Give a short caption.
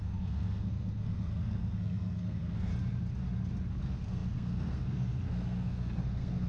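Side-by-side utility vehicle's engine running under way on a dirt trail, heard from inside the cab.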